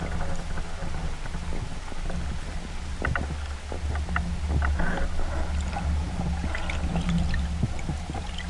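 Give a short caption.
Underwater sound picked up through an action-camera housing: a steady low rumble with scattered small clicks and crackles.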